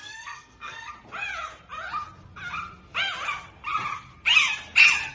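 Small puppy yipping and whimpering, a run of short high calls about two a second, each bending up and down in pitch, loudest near the end, cut off suddenly.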